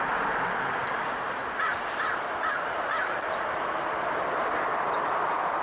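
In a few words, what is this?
crow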